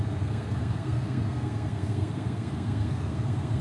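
Steady low hum of a passenger train carriage's interior while the train stands at a station platform.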